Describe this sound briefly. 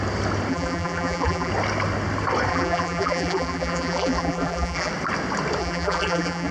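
Hot spring water running and trickling in a rock-lined open-air bath.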